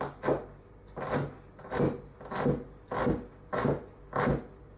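Chef's knife slicing through an onion and knocking on a chopping board, a steady series of about eight cuts, roughly one every two-thirds of a second, as the onion is finely diced.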